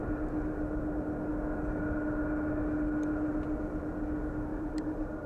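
Jet engines of a twin-engine airliner climbing away after takeoff: a steady rumble with a constant low hum and a fainter higher whine, easing off near the end as the plane recedes.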